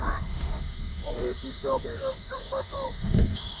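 A man's voice played back faintly from a phone speaker a couple of seconds late: the Reolink security camera's microphone audio relayed over cell data to the phone app. Crickets chirr steadily throughout.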